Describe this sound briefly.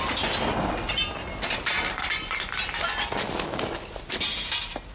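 Aftermath of an explosion.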